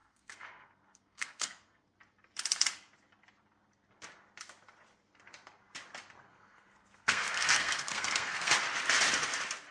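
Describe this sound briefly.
Clear plastic protective film crackling and crinkling as it is peeled off a flat-screen TV's screen, in two loud stretches with scattered crinkles and clicks between.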